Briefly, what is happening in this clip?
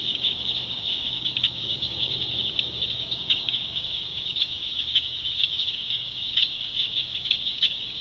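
Swamp evening chorus of frogs and insects.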